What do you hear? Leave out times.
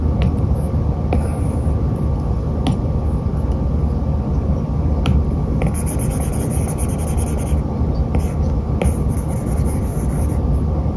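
Apple Pencil tip scratching and tapping on an iPad's glass screen during sketching: soft scratchy strokes.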